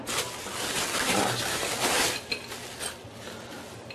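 Bubble wrap crinkling and rustling as it is pulled off a plastic junction box, loudest for the first two seconds, then a few light handling clicks.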